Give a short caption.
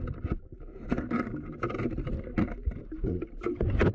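Water gurgling and sloshing close to the microphone.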